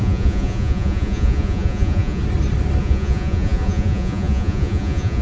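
Steady low rumble inside the passenger cabin of a 2018 Nova Bus LFS hybrid-electric city bus, from its Cummins B6.7 diesel and BAE Systems HybriDrive electric drivetrain, with no distinct events.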